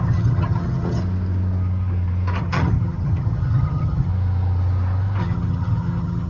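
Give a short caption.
An engine running at a steady speed, with scattered knocks and clatters over it.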